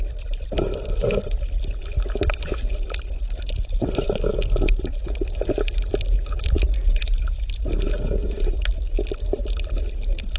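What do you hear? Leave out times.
Bubbling, gurgling water over a steady low rumble.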